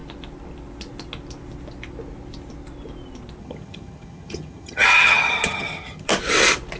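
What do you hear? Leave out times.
A man drinking water: quiet room hum with faint clicks.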